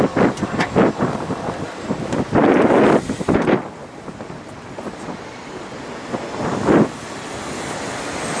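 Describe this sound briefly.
MAN Lion's City city bus driving slowly toward the microphone and past it.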